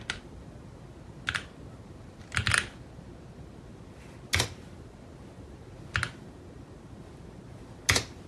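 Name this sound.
keyboard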